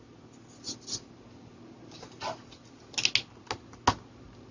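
A few light, irregular clicks and taps of hard plastic being handled, with a small cluster of them near the end.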